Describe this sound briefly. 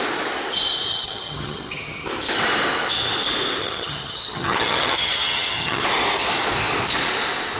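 A squash rally: the ball cracks off the rackets and the court walls again and again, with short high squeaks of shoes on the wooden floor, all echoing in the enclosed court.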